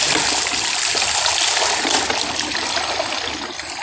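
Water pouring and trickling out of a plastic-bottle shrimp trap lifted from a river, the flow slowly thinning. Two light knocks, one just after the start and one about two seconds in.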